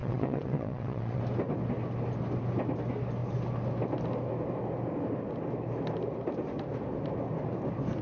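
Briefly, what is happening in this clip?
Running noise inside the cabin of a JR Kyushu 783-series electric train at speed: a steady low hum and rumble with scattered faint clicks.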